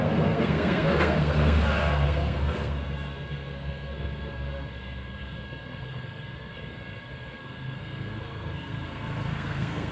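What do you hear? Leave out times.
Hot-air rework gun blowing steadily at a phone's micro USB charging port to melt its solder for replacement, with a steady low hum and faint whine.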